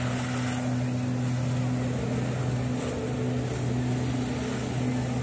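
The personal watercraft engine that powers a flyboard runs at a steady high throttle, giving an unchanging drone. Over it is the hiss of the board's water jets spraying.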